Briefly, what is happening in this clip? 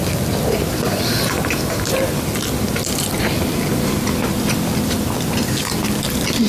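Close-miked eating: two people chewing and biting into crispy fried chicken nuggets and fried chicken.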